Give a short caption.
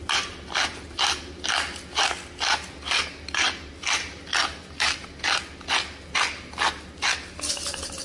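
Wooden pepper mill grinding black peppercorns.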